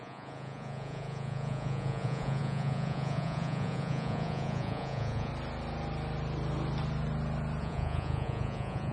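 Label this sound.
motor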